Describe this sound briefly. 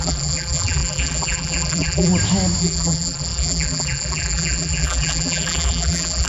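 Forest insect chorus: a steady high-pitched drone.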